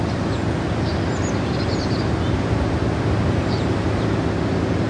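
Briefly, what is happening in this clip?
Steady low engine drone under an even hiss, with small birds chirping and trilling at intervals.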